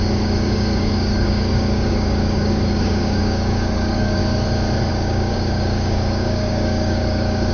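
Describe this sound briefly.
Steady drone of running machine-shop machinery.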